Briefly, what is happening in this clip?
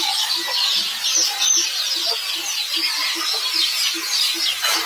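Dense chirping of small birds.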